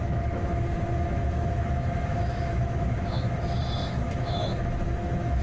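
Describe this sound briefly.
Freight locomotive running light on the track, heard from inside its cab: a steady low rumble of wheels on rails with a constant hum, and an occasional click.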